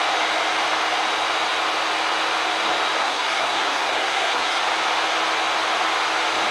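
Milwaukee 6230 deep-cut portable band saw (Portaband) running steadily with no load, its motor and blade giving a constant hum and whir. It is switched off at the very end.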